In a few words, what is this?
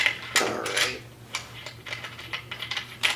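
camera slider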